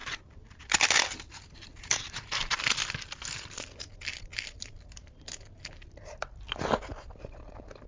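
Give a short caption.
Close-miked eating sounds: a hand mixing rice with dal and vegetables in a steel bowl, and chewing with sharp crunches now and then.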